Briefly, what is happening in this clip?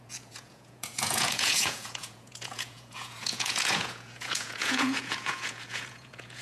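Plastic bag of shredded Parmesan crinkling as it is handled and shaken out over a glass bowl, in several rustling bursts.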